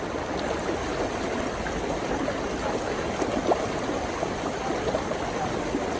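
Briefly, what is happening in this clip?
Mountain stream running and gurgling in a steady rush, with a few brief louder splashes.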